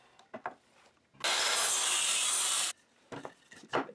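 Corded circular saw cutting crosswise through a 2x4 for about a second and a half, then cutting off suddenly. A few short knocks follow, and the saw starts cutting again near the end.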